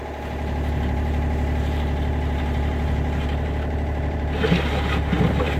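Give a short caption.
Yanmar B37 mini excavator's diesel engine running while the arm moves.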